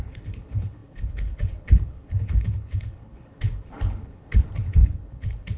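Typing on a computer keyboard: an uneven run of quick keystroke clicks, each with a low thud.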